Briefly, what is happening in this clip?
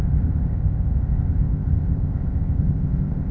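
Container ship under way: a steady low rumble of its machinery with a constant hum.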